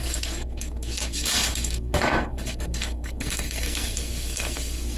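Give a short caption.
Foil gelatin-powder sachet being opened and crinkled by hand.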